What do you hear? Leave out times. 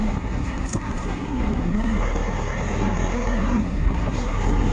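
Backhoe loader's diesel engine running.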